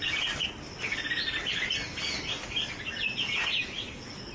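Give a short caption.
Bulbuls chirping and calling almost without pause in quick short notes.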